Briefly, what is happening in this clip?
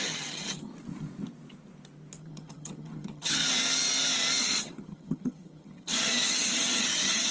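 Cordless electric screwdriver running in short spurts, driving the clamp screws of a rear-mount bicycle kickstand tight.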